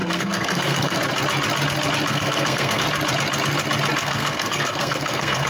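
Treadle sewing machine stitching steadily at a rapid, even rhythm of several stitches a second, needle running through leatherette, zip and lining; the machine has just been oiled to make it run smoothly.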